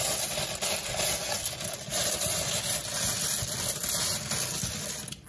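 Small letter tiles clattering and clicking together as a hand rummages through them. The clatter stops about half a second before the end.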